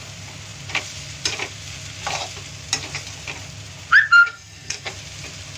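A metal spatula stirring and scraping rice in a metal kadhai over a high gas flame, with irregular knocks against the pan and the rice sizzling. About three and a half seconds in come two short, high squeaks, the first gliding upward.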